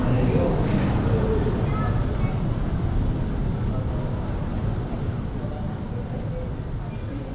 tokyo, airport, luggage belt
At the arrival zone. The sound of the luggage belt and passengers waiting for their suitcases.
international city scapes - topographic field recordings and social ambiences
Japan, 8 July 2011, 18:49